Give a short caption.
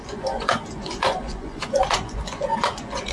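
Precision screwdriver backing a small screw out of a laptop's plastic bottom case.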